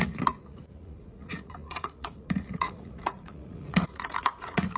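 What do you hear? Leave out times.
Irregular clicks and taps of hard plastic as lipstick tubes, a lid and a pull-up insert are handled in a clear acrylic lipstick organizer.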